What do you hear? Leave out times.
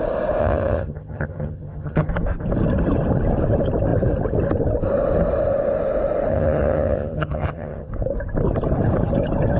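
Scuba regulator breathing underwater.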